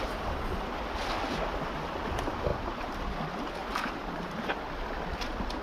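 Moving water and wind on the microphone, with a few short splashes or knocks scattered through.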